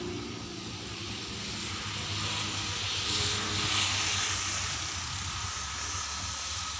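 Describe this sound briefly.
Diesel locomotive and its train running past and pulling away.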